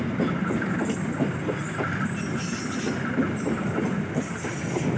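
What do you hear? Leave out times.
Passenger train rolling past with a steady rumble and wheel clatter.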